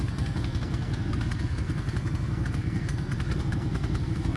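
Motorcycle engines idling at a standstill, a steady rapid pulsing of exhaust beats. The sound cuts off abruptly near the end.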